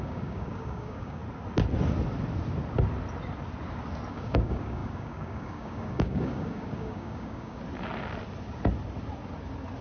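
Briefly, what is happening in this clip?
Aerial fireworks shells bursting at a distance.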